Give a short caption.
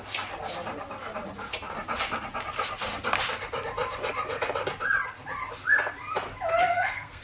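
Golden retriever mother panting while her three-week-old puppies nurse and scramble around her.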